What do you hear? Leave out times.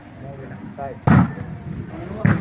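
A volleyball being hit back and forth by hand in a rally.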